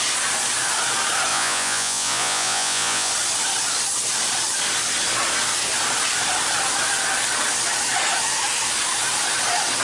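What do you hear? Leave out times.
Walk-in cooler condensing unit running after a compressor change and R407F charge.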